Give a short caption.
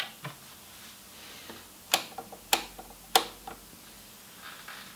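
Sharp mechanical clicks from a Pioneer A-335 stereo integrated amplifier's front-panel controls as it is switched on and its input selector knob is turned by hand.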